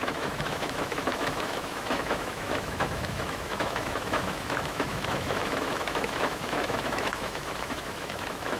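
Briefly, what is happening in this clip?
Heavy rain pattering on a nearby surface during a thunderstorm.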